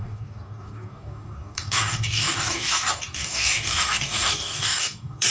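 A spoon stirring dry flour and chilli powder in a steel bowl: a gritty scraping and rubbing that starts about one and a half seconds in, with a short, louder scrape just before the end.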